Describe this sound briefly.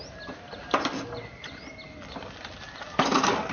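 Water from a hose splashing into a plastic basin and onto wet concrete.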